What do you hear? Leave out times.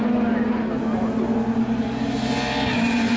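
Race car engines at full throttle on a hillclimb, each revving up through the gears with a sharp drop in pitch at every upshift. The cars pass one after another.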